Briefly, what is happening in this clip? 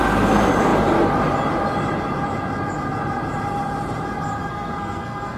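Fiat Ducato X290 ambulance's double siren sounding steadily as the ambulance drives past.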